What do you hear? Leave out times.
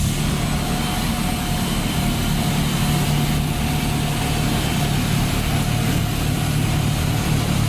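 Snow blower on a John Deere wheel loader running steadily while blowing snow into a dump trailer: a deep, loud engine drone with a steady whine on top.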